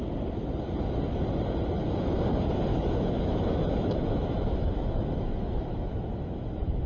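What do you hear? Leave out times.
Ocean swell surging and breaking against a rock ledge.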